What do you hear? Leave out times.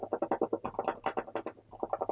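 Small Phillips screwdriver backing screws out of a phone's plastic inner cover: quiet, rapid clicking and scraping as the bit turns, in three spells.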